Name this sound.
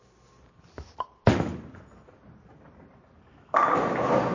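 bowling ball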